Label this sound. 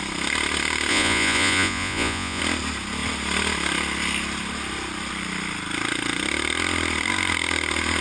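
ATV engine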